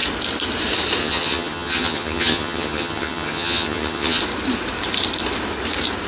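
Mouth sounds of people chewing food close to the microphone: irregular crisp clicks and crackles of crunching, the sharpest about half a second and two seconds in, over a steady low hum.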